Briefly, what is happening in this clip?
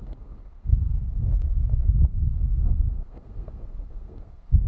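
Wind buffeting an outdoor microphone: a loud low rumble that comes and goes in gusts, with several brief lulls.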